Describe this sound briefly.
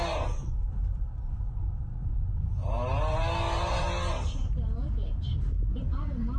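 Steady low rumble of a sleeper train running through the night.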